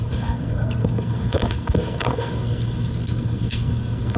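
Hard plastic Beyblade parts and launcher being handled: three loud sharp clacks close together about one and a half seconds in, then a few fainter clicks, over a low steady hum.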